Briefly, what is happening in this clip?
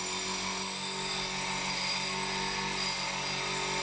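Electric bench grinder running.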